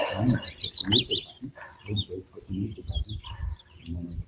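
A small songbird singing: a fast run of about eight quick high chirps in the first second, then scattered single chirps.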